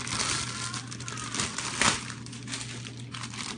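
Clear plastic packaging crinkling as items are handled and lifted out of a cardboard box, with a sharp crackle about one and a half seconds in.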